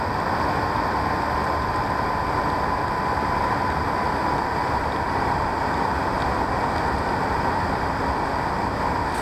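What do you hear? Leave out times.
Radio-control P-51D Mustang model plane in flight, heard from on board.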